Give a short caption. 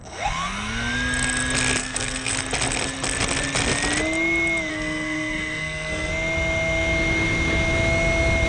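Electric motor and propeller of a Multiplex Fun Cub model plane, heard from a camera on board.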